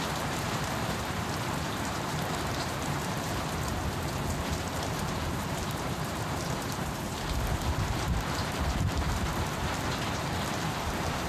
Soundscapes > Nature
Heavy heavy rain 12/27/2022
Heavy heavy rain
downpour, field-recordings, heavy-rain, raindrop, water